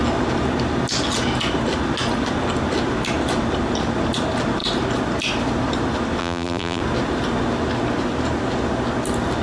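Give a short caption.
Close-up eating sounds: chewing on snow crab and sauced rice, with scattered sharp clicks and taps of a utensil against the dish and of crab shell.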